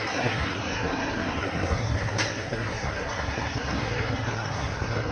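Nissan Diesel KL-RP252GAN bus's diesel engine idling steadily while the bus stands still, with a single sharp click a little before halfway.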